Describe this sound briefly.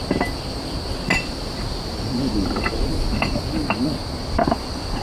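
Flat stone slabs knocking and clinking against each other as they are handled and set in place, about a dozen sharp separate knocks, over a steady high insect drone.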